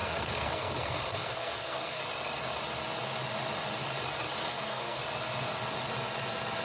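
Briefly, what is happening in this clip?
NaTiddy 21 V brushless battery-powered mini chainsaw running steadily under load, its chain cutting straight through a small log in one continuous cut.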